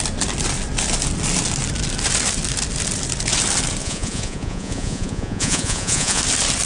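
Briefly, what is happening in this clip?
Thin plastic laminating film crinkling and rustling as it is handled and threaded over the rollers of a hot laminating machine, with a few sharper clicks.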